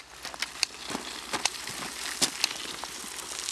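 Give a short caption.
Cut brushwood dragged over gravel and dry grass: twigs crackling and scraping, with scattered sharp cracks.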